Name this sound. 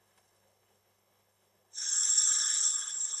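scuba regulator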